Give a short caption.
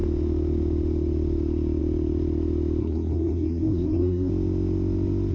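ATV engine running steadily under way, heard close up from the machine carrying the camera, its pitch stepping up and down a few times as the speed changes.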